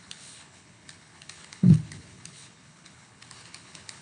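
Light, scattered clicks of a stylus tapping on a drawing tablet as labels are handwritten, with one short low thump about two seconds in.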